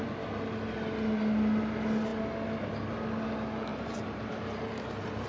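Diesel engine of an inland motor tanker barge running steadily as it passes, an even low hum with a slight swell about one and a half seconds in.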